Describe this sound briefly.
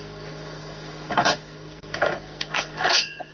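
Sharp clicks and knocks as a band saw's vise is handled.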